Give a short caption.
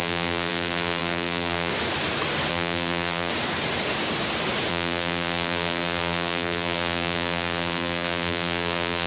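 Water gushing through the open paddles of a canal lock's upper gates and churning in the lock chamber, a steady rushing sound as the lock fills.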